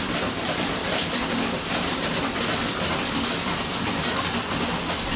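Steady heavy rain falling, an even hiss of drops.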